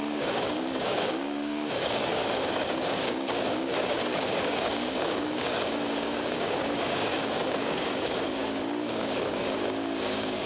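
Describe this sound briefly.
Honda CRF450 single-cylinder four-stroke dirt bike engine under way, revving up and down again and again as the throttle is worked, over a steady hiss.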